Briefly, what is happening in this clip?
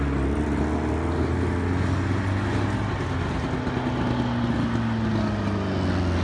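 Several rally cars, a Subaru Impreza and a Mitsubishi Lancer Evo among them, driving down the road in a line at low revs, their engine notes rising and falling and growing louder as they come close.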